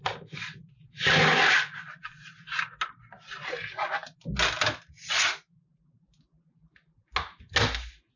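Small metal magnetic balls clicking and clattering as a large magnetic-ball structure is handled, turned and set down, in a string of short bursts, the loudest about a second in and a few sharp clicks near the end.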